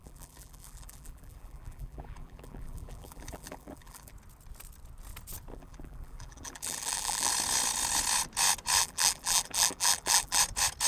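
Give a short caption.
A ratchet clicking in quick runs of rapid clicks, several short bursts one after another.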